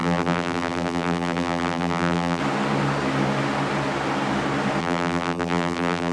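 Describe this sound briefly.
Electric fan running steadily: an even rush of moving air with a low, unchanging hum beneath it.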